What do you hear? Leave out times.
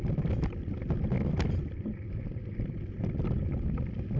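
Heavy wind buffeting on the camera microphone of a mountain bike riding down a gravel road, with the bike rattling and knocking over the rough surface.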